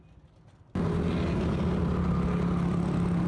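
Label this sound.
vehicle engine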